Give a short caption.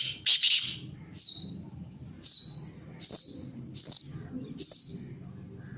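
Black francolin (kala titar) calling.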